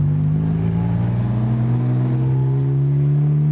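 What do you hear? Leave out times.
Ferrari F430 Scuderia's V8 engine pulling away.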